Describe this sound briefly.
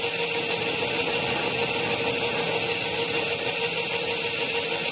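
A LEGO M motor driving a LEGO 5-speed gearbox: a steady electric whine with the plastic gears meshing, changing pitch briefly a few times.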